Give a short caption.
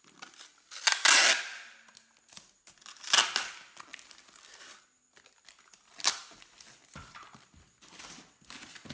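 Packing tape being pulled off a handheld tape dispenser and pressed onto a cardboard box: three loud tearing pulls, the first two longest, with crinkling and rubbing of tape and plastic wrap under the hands between them.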